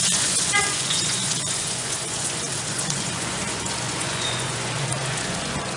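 Chopped onion sizzling and crackling in hot oil in a kadai. The sizzle is loudest as the onion goes in, then settles to a steady frying hiss.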